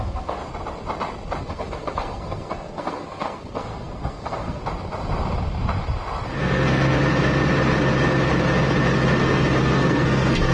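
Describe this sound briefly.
Compressed air blowing water out of an open water line, a loud fluttering hiss of air and spray.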